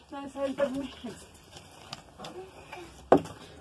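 Light handling noises, with a few soft words in the first second, then a single sharp knock a little over three seconds in: a small object dropping.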